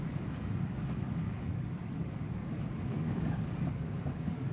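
Steady low rumble inside the cabin of an Airbus A330-300 parked at the gate, from the cabin air system, with a few faint clicks and rustles from passengers moving down the aisle.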